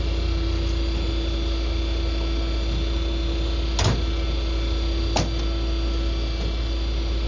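Rollback tow truck's engine idling with a steady low hum, broken by two sharp knocks about four seconds and five and a half seconds in.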